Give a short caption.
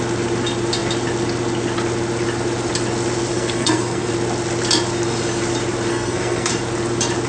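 Zeppole dough frying in deep hot vegetable oil in an enameled cast-iron pot: a steady sizzle with a few sharp clicks and pops. A steady low hum runs underneath.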